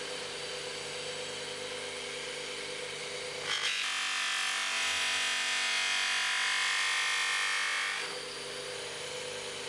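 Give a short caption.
Bench polishing motor running with a buffing wheel while a steel cleaver blade is pressed against it.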